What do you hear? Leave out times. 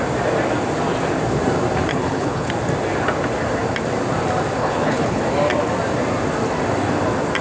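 Steady background murmur of a busy trade-show hall, distant voices blending into a hum, with a few faint clicks scattered through it.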